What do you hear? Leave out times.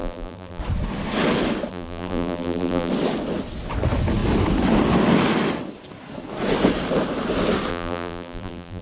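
Skis sliding and scraping over groomed snow.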